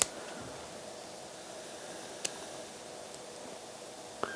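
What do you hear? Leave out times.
Small scissors snipping and picking at the fabric layers of a machine-made linen wash button.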